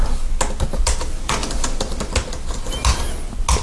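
Typing on a computer keyboard: about ten irregularly spaced keystrokes as short commands are entered at a terminal.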